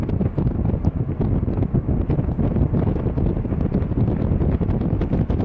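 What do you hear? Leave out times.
Strong, gusty wind buffeting the camera microphone, a continuous low rumble that rises and falls with each gust.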